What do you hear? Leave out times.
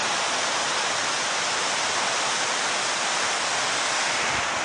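Waterfall rushing steadily as water cascades over stepped rock slabs.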